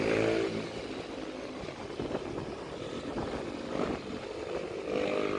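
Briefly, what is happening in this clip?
Motorcycle engine running while riding, with road rumble.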